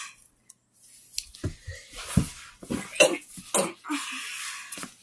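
Handling noise close to the microphone: plush toys being moved and set down, with a run of irregular knocks and clatters and some rustling over about four seconds.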